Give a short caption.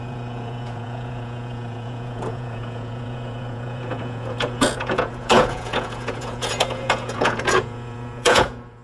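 A steady low hum with scattered sharp clicks and knocks.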